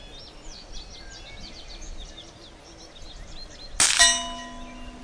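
A single quiet shot from a Savage Mark II bolt-action .22 rifle firing an Aguila Super Colibri round, a primer-propelled load with no powder, about three and a half seconds in. A fraction of a second later the bullet strikes a steel target, which rings on with a steady ding. Birds chirp faintly before the shot.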